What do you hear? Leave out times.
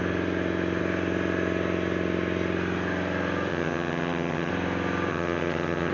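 Excavator diesel engine running steadily.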